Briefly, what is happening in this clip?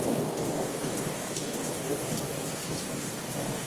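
Steady rain falling with rolling thunder, the low rumbles swelling and easing several times.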